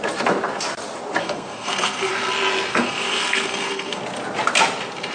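Old plastic-tanked radiator being worked up and out of its mounts: irregular plastic scraping and rubbing against the radiator support, with scattered knocks and one sharp knock near the end.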